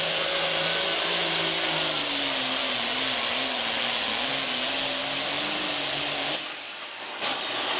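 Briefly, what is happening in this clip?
John Deere 4430 pulling tractor's diesel engine running flat out under load as it drags a weight-transfer sled.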